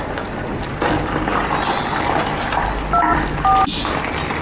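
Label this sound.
phone keypad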